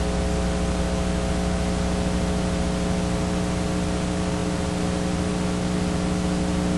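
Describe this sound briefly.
Steady electrical mains hum: a low drone with several higher steady tones above it, over a constant hiss.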